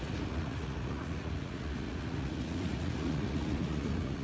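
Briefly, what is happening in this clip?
Florida East Coast Railway freight train of autorack cars rolling past close by: a steady rumble of steel wheels on the rails.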